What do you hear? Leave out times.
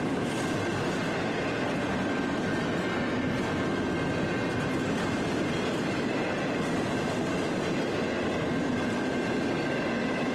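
Double-stack container cars of a freight train rolling past at speed: a steady loud rumble of steel wheels on rail, a thin steady high squeal and a scattering of sharp clicks as the wheels cross the rail joints.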